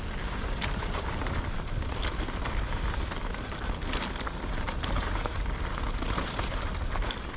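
Wind buffeting an action camera's microphone on a fast mountain-bike descent, with the tyres running over a rough trail and frequent sharp clicks and rattles from the bike.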